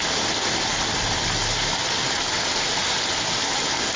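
Chakli (rice-flour spirals) deep-frying in hot oil in a pan: a steady, even sizzle from the bubbling oil, the sign that the chakli are still frying and not yet crisp.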